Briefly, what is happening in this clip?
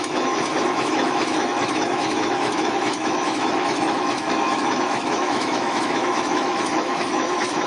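Automatic welded wire mesh roll machine running steadily: a loud, continuous mechanical noise with rapid repeated clicking from its welding and feed mechanism.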